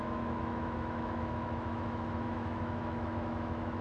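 A steady mechanical drone: a low rumble with a few constant hum tones and a light hiss, unchanging throughout.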